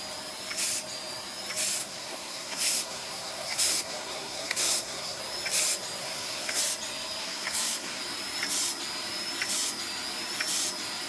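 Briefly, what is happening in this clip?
Automatic capsule filling machine running: a steady mechanical hum under short hisses that repeat at an even rhythm.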